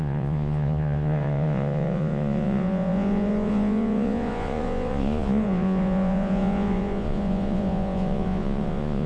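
Car engine heard from inside the cabin while the car is driven on track. Its pitch climbs steadily for a few seconds, drops sharply about five seconds in, then holds fairly steady.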